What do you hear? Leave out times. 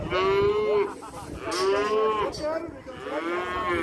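Calves bawling.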